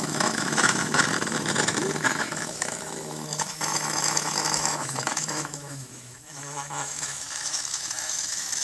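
Battery-powered Hamsters in a House toy hamster scurrying around its plastic playhouse, its small motor buzzing with a rapid rattling clatter of gears and wheels. The noise drops briefly about six seconds in, then starts again.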